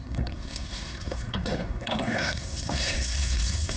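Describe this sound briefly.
Kitchen knife cutting red onions on a thick wooden chopping board: sharp, irregular knocks of the blade striking the board.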